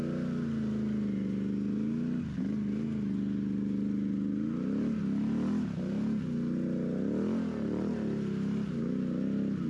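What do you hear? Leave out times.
Can-Am Renegade XMR 1000's V-twin engine through an RJWC dual exhaust, revving up and down over and over with the throttle as the ATV pushes through flood water on the trail, water splashing around it.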